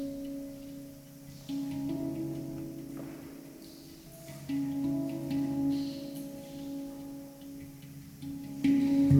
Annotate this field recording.
The cave is rarely available for visitors as rare species of animals are living there. Binaural recording using Soundman OKM II Classic microphones, OKM preamp and Sony DAT recorder.